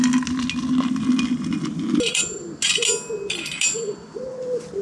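Hot water poured from a small metal camping kettle into a steel vacuum flask, a steady hiss for about two seconds, followed by three sharp ringing metal clinks. Near the end a pigeon starts cooing.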